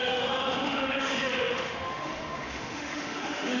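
Arena ambience in a large badminton hall: steady held tones from the hall's sound system over crowd murmur, with a few faint shuttle or shoe sounds from play on other courts. The tones fade about halfway through.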